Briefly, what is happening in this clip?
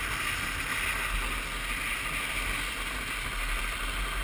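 Wind buffeting the microphone of a helmet camera while riding a drift trike downhill, mixed with the steady rolling and scraping of hard plastic drift-trike wheels on asphalt.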